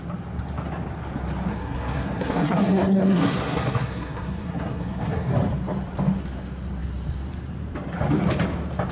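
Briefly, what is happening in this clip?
Cat hydraulic excavator's engine running steadily while its bucket tears into the building, with timber and rubble cracking and crashing down in spells.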